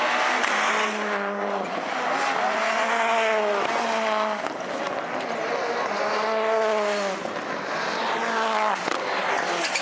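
Rallycross Supercars' turbocharged engines running hard as the cars race past, the engine pitch rising and falling again several times with short breaks between.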